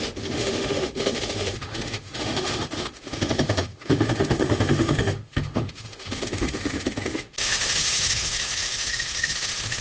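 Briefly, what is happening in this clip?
Rusty steel trowel blade being sanded by hand, rubbed back and forth on sandpaper to take off the rust: a dry, scratchy hiss in strokes.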